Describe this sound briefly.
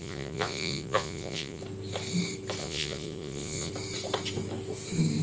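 Ten-day-old pug puppies nursing: faint, irregular wet suckling clicks with three short, soft low grunts, over a steady low hum.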